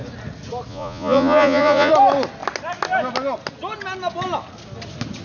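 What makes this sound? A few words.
basketball game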